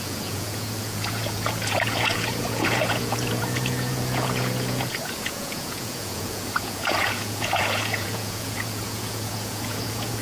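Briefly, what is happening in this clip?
Hands splashing and sloshing in shallow muddy water.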